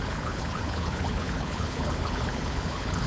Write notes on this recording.
The Canada Memorial remembers the one million Canadians who served with British forces during the two World Wars. It faces in the direction of the Canadian port of Halifax in Nova Scotia, from where many Canadian service personnel sailed for Europe. Recorded on a Zoom H2n. There is a little wind noise as I forgot to take the wind shield with me!